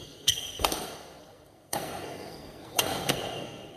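Badminton racket strikes on a shuttlecock during a rally: five sharp hits over the few seconds, each ringing on in the echo of the large hall.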